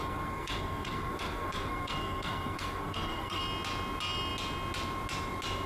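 Light, evenly spaced hand-hammer taps on a red-hot steel scythe blade held over an anvil, about three a second, each with a faint high metallic ring. The taps upset the warped edge of the blade back into itself while it is at heat, barely touching the anvil.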